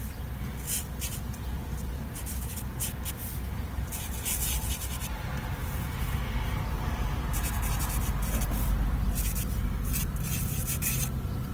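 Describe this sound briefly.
A Sharpie permanent marker writing by hand on paper: short, irregular scratching strokes with brief pauses between letters and words.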